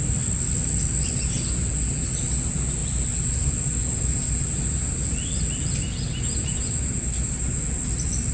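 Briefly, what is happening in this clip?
A steady, high-pitched drone of summer insects that never breaks, over a low background rumble, with a few faint short chirps.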